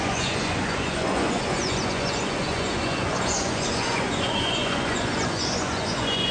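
Wild birds calling over a steady background hiss: brief steady whistles and quick high chirps every second or two, two whistles close together near the end.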